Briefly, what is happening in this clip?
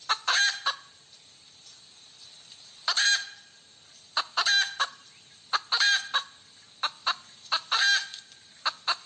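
Domestic hen cackling.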